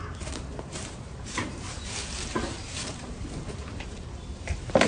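Footsteps on a wood-chip floor and a go-kart being handled: irregular soft clicks and shuffles, with two louder knocks near the end.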